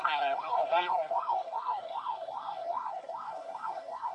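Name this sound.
ambulance siren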